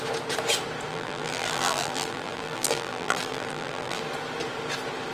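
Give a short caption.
A spoon scraping and stirring a thick paste of cornflour and white glue around a non-stick kadhai as it heats and begins to thicken.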